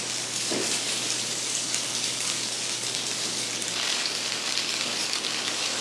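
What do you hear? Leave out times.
Oil sizzling steadily as food fries, with scattered light clicks and knocks.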